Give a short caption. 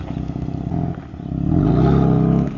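BMW M4's 560 hp tuned twin-turbo straight-six running at low speed, its note rising and falling as the car moves past.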